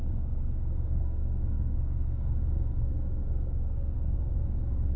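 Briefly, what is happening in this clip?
Steady low rumble of a car driving on city streets: engine and road noise with no pauses.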